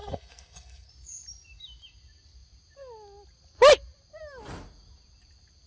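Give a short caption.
Animal calls: several short calls that fall in pitch.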